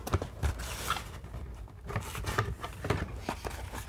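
Cardboard slipcover being slid off a plastic DVD case: irregular scraping and rubbing of card on plastic, with light clicks and taps as the case is handled.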